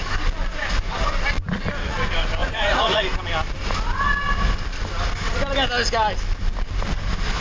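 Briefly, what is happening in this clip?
Super Typhoon Haiyan's wind and rain blowing hard against the microphone in a steady low rumble, with people shouting to each other at intervals and floodwater sloshing as they wade.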